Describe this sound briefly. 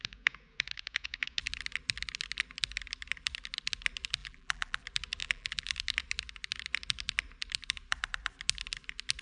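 Fast, continuous typing on a Meletrix Zoom75 Tiga custom mechanical keyboard fitted with KKB Izakaya Cherry-profile keycaps: a dense stream of key clacks.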